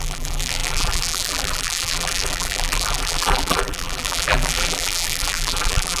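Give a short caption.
Foil trading-card pack wrappers being torn open and crinkled by hand: a continuous crinkling of foil with sharp tearing rips at irregular intervals.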